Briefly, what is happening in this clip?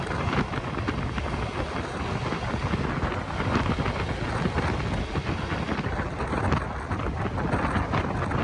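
Wind buffeting the microphone on a moving motorbike, a dense rumbling rush mixed with engine and street traffic noise.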